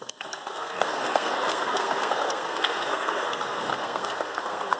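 Audience applauding: many hands clapping, building up within the first second, holding, and starting to die away near the end.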